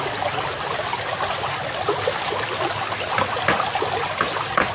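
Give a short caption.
Hammer driving nails into a bamboo gate panel.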